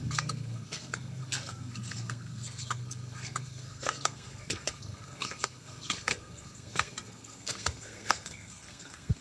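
Footsteps on a flagstone path and steps: a string of light, sharp clicks, about one to two a second, over a faint low hum that fades out by about halfway.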